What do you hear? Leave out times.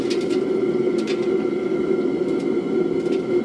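Small pieces of copper shot clinking and rattling as they are handled and scooped out of a metal bucket of water, in scattered light clicks. Under them is a steady low rumble.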